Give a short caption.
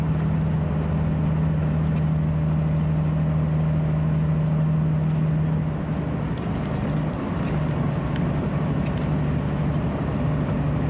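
Heavy truck's diesel engine pulling steadily along a gravel road, heard from inside the cab as a steady low drone.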